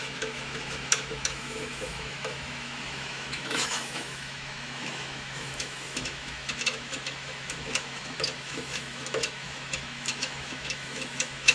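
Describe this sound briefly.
Irregular small clicks and taps from hands handling wire leads and connectors, over a steady low hum.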